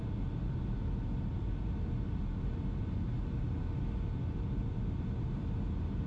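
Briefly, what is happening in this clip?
Steady cabin noise inside a Boeing 757-300 descending on approach.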